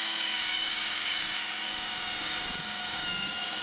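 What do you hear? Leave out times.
Cordless drill spinning a 77 mm backing pad with a 120-grit sanding disc against an alloy wheel rim, sanding out kerb damage: a steady motor whine over the rasp of the disc on the metal.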